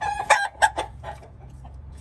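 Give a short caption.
Roosters calling.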